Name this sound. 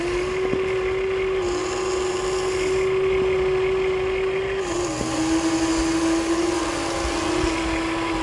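toy motor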